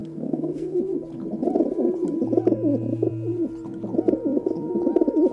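Doves cooing, several voices overlapping in a dense chorus of low coos.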